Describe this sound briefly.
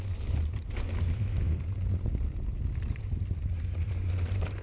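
Wind buffeting the action camera's microphone over the rumble of tyres on a dirt trail and the clatter and rattle of a Calibre Bossnut mountain bike on a fast rough descent.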